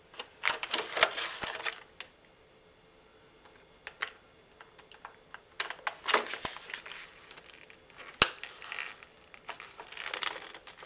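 Clear plastic blister packaging crinkling and crackling in several bursts as it is handled and pulled apart, with a few sharp plastic clicks.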